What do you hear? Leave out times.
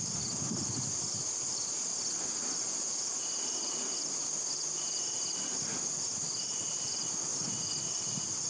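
Insects in the grass trilling in a steady, high, finely pulsing chorus.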